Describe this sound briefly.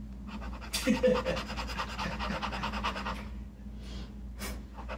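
Glass dip pen scratching across notebook paper in two stretches of quick back-and-forth strokes as an ink swatch is laid down, with a few light clicks of the pen between them.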